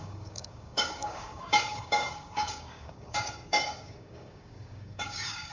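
Shih Tzu barking at close range: a string of short, high-pitched yaps, about seven, with a longer drawn-out one near the end.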